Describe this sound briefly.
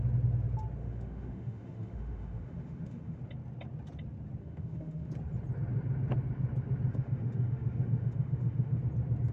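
Volvo FH 460 truck's six-cylinder diesel engine heard from inside the cab.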